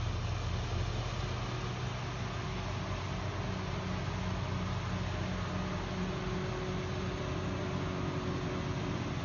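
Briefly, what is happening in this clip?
Vohl VL-200 300 hp loader-mounted snowblower and the Doosan DL250 wheel loader pushing it, engines running hard under load while the blower cuts into a snowbank, with a steady rush of thrown snow.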